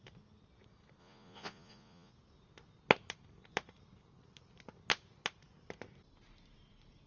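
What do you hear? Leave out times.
Wood campfire crackling.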